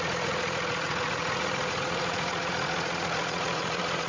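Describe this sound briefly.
2001 Dodge Ram 3500's 5.9 L 24-valve inline-six Cummins turbo diesel idling steadily.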